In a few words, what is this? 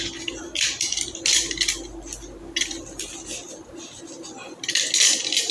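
scissors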